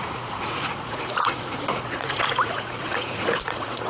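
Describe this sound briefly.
Pool water sloshing, with scattered small clicks and knocks, heard muffled through a camera held under the water of an above-ground pool.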